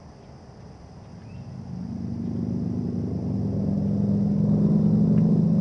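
A motor vehicle's low, steady engine hum grows louder from about two seconds in and stays loud to the end. A few faint short bird chirps sound over it.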